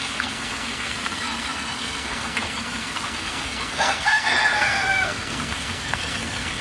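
A rooster crowing once, about three and a half seconds in: one long call that falls away at the end. Under it runs a steady rush of water pouring from a pipe into a trap pit, with hens clucking. The sound cuts off abruptly near the end.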